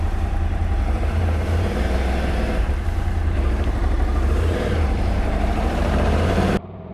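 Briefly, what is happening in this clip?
Yamaha R1 inline-four with a Scorpion decat mid-pipe, loud and steady at idle.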